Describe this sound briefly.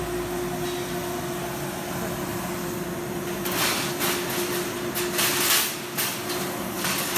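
Steady machine hum and hiss with a held low tone from a CNC plasma cutting machine.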